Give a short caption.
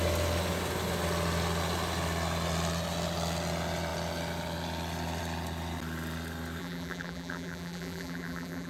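Kubota 93 combine harvester running steadily while it cuts and threshes rice: a constant low diesel engine drone under the noisy rush of the header and threshing machinery.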